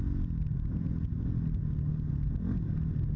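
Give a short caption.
Yamaha WR250R's single-cylinder four-stroke engine running on the move along a dirt trail, its pitch rising and falling as the throttle is worked.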